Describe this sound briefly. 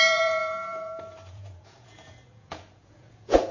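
Large knife chopping a red snapper into steaks on a cutting board: a dozen or so sharp chops and knocks, unevenly spaced.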